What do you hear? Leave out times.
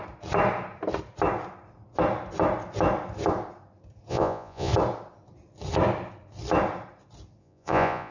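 Kitchen knife slicing a red onion on a cutting board: a few faint strokes.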